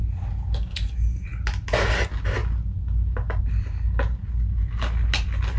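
Brief rustles, scrapes and clicks of a plastic drinking straw being unwrapped and worked into a paper soda cup, over a low steady hum.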